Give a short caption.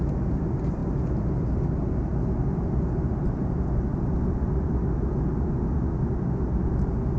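Steady rumble of an Airbus A330-200's engines and airflow, heard from inside the passenger cabin.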